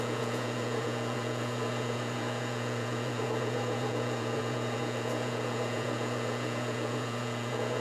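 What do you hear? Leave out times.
Milling machine spindle running steadily, spinning a slitting saw that is not yet cutting, with a steady motor hum.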